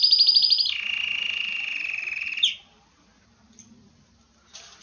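Belgian canary singing: a rapid, high trill that drops to a lower trill about half a second in, then breaks off sharply about halfway through.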